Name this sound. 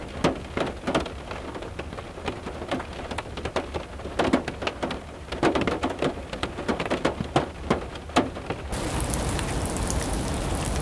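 taps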